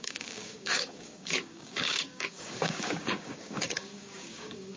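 Small plastic Lego pieces being handled, a run of sharp clicks and short scraping rattles that thin out about four seconds in.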